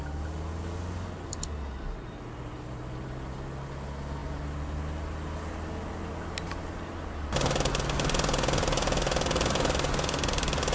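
Car engine and road noise heard from inside the cabin. The engine pitch rises slowly as the car gathers speed, with a few sharp clicks. About seven and a half seconds in, the sound switches suddenly to louder, hissing road and wind noise.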